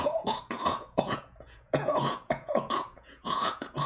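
A man laughing hard and breathlessly in rapid, coughing bursts.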